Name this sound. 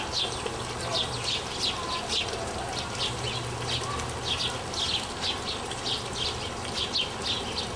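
chirping animal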